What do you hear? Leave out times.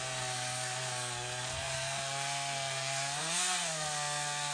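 Two-stroke chainsaw running under load as it cuts into a tree trunk. Its engine note sags and picks up again as the bar bites.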